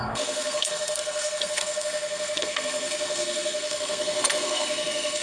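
A few faint, sharp metallic clicks and clinks, spaced unevenly, as the lathe spindle and gear parts are handled, over a faint steady tone.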